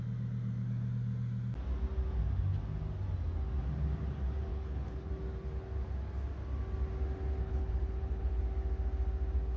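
Lamborghini Huracán EVO's V10 running steadily as it rolls off. It cuts abruptly to a Mercedes-AMG GT's twin-turbo V8 idling with a low rumble in an underground car park, revving up near the end.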